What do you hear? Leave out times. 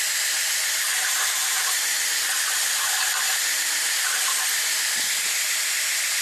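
Edge belt sander running, with plywood pressed against the moving abrasive belt: a steady sanding hiss.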